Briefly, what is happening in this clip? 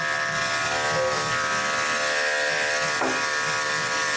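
Electric dog grooming clippers running steadily while shaving a matted coat down close to the skin.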